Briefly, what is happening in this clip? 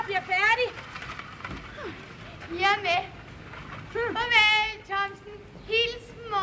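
A person's voice calling out in short, high-pitched phrases, several times.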